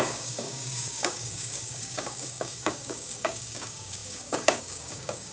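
Wooden spatula stirring and scraping chopped long beans with ground coconut in a nonstick frying pan, with irregular knocks of the spatula against the pan over a light sizzle. A low steady hum runs underneath.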